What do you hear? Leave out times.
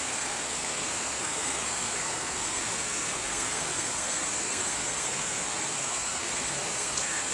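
Heavy rain falling steadily on corrugated tin roofs: a dense, even hiss that does not let up.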